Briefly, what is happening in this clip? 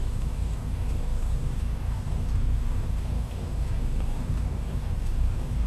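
1995 Hino Rainbow bus's diesel engine idling steadily at a standstill, a low even rumble heard from inside the cabin.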